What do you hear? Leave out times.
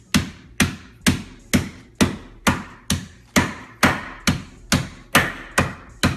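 Meat mallet tapping conch through a plastic bag on a cutting board.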